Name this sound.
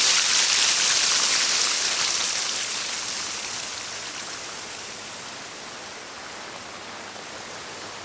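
rushing noise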